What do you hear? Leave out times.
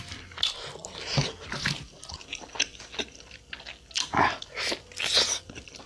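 Wet chewing and lip-smacking of mouthfuls of mutton curry and rice eaten by hand, with sticky squelches of fingers mixing rice and gravy on a banana leaf. Many short, irregular smacks.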